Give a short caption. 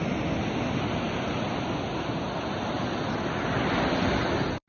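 Ocean surf breaking and washing up a sandy beach.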